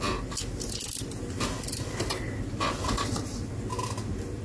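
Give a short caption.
X-Acto craft knife cutting paper against a metal ruler on a cutting mat, trimming an uneven edge.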